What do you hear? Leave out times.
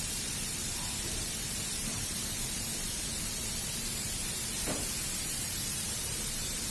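Steady mechanical noise with a low hum throughout.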